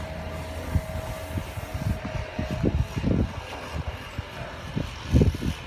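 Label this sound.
vehicle engine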